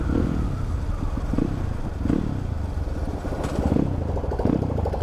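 A 250 cc dirt bike's single-cylinder engine running at low speed as it is ridden slowly, with short swells in the engine note every second or so, heard close up with a steady low rumble of wind on the helmet microphone.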